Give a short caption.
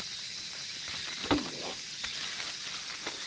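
Cling film crinkling and rustling around a large raw meat patty as gloved hands slap and press it into shape.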